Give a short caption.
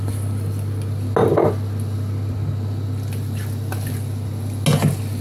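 Chicken pieces frying in hot oil in a nonstick pan: a few clunks.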